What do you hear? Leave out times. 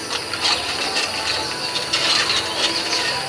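Small birds chirping in short, quick high notes.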